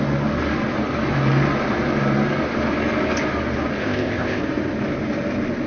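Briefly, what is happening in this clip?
Thin stream of water from a kitchen mixer tap running steadily into a stainless steel sink.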